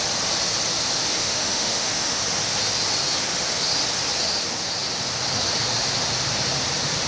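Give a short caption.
Steady, unbroken, high-pitched drone of a summer insect chorus.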